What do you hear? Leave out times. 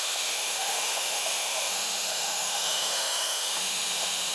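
A few sharp clicks.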